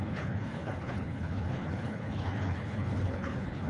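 Freight train of large cylindrical tank wagons rolling past close by: a steady, deep rumble of wheels on rail, with a few faint clicks.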